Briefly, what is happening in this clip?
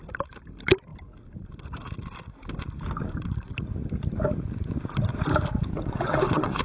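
Underwater sound heard through a camera housing.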